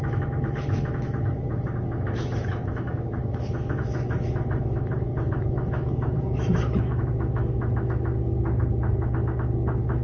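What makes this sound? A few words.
machine hum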